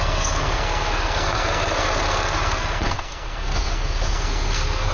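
Semi truck's diesel engine idling steadily, heard from inside the cab, with a single loud thump about three seconds in.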